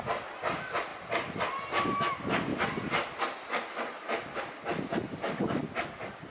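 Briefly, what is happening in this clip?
Er-class 0-10-0 steam locomotive approaching under steam.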